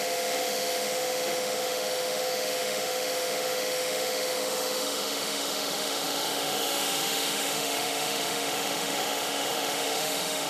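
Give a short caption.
Portable air compressor running steadily, a constant droning hum with a fixed pitch.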